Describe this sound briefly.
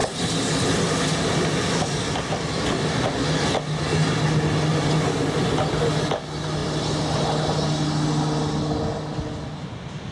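GWR 57xx-class pannier tank steam locomotive working a train along the line, loud throughout.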